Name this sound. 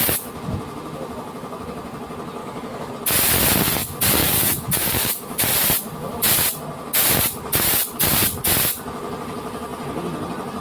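motorcycle engine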